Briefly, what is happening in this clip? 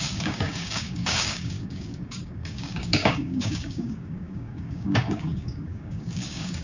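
Clear plastic flower wrapping crinkling and leafy flower stems rustling as they are handled, in scattered short crackles.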